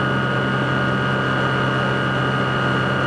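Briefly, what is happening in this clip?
The Rotax 912 flat-four engine and propeller of a BushCaddy R-80 ultralight floatplane droning steadily in cruise flight, heard inside the cockpit, with several steady tones over the noise of the engine and the wind.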